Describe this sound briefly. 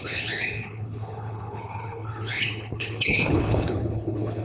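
Small caged parrots chirping and squawking: many short, sharp, high calls one after another.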